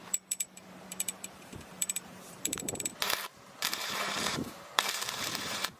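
Arc welder crackling and sputtering in several short bursts while welding the end of a rusty steel pipe, after a few light clicks and taps in the first half.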